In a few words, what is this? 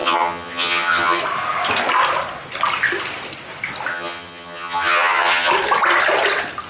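glaze stirring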